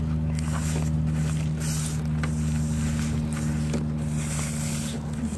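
A steady low mechanical hum, as of a motor or machine running, with a few faint soft ticks.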